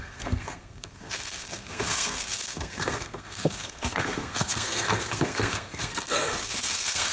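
Tissue paper rustling and crinkling as hands pull it open inside cardboard shoe boxes, with a few light knocks.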